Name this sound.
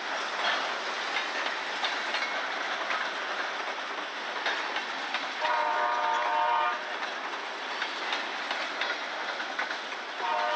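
freight train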